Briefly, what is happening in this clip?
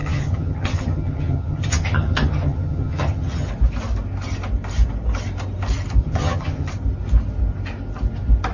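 Irregular clicks and small knocks of hand tools and metal parts being worked on the Vaillant gas boiler's fan and burner assembly, over a steady low hum.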